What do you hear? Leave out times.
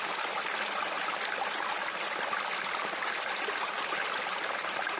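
Small spring-fed creek trickling and splashing over rocks in a shallow cascade, a steady babble of running water.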